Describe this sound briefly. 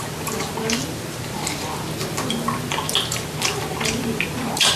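Close-up mouth sounds of eating a crab leg: wet smacks, sucking and sharp clicks as the meat is pulled from the shell and chewed.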